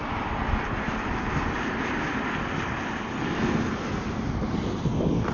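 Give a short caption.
Mercedes-Benz CLS 500 4MATIC driving by at speed: a steady rush of engine, tyre and wind noise.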